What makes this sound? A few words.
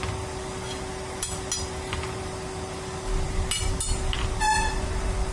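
hammer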